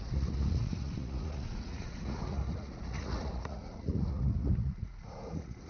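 Mountain bike descending a dirt forest trail at speed: wind rushing over the microphone and tyres rumbling over dirt and leaves, with occasional clicks and rattles from the bike over bumps.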